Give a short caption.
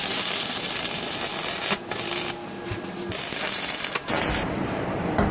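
Electric arc welding on a steel plate, crackling in a series of short bursts, like tack welds.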